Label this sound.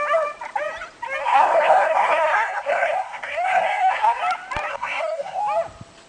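hounds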